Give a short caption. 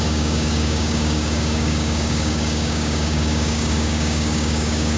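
A light propeller aircraft's engine and propeller, heard from inside the cabin, make a loud, steady drone with a constant low hum and its overtones.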